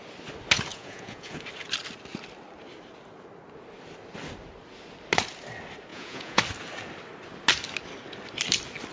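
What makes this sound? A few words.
chopping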